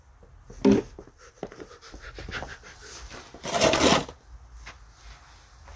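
Scattered scraping and rubbing noises, with a sharp knock about half a second in and a longer, louder scrape around three and a half seconds in.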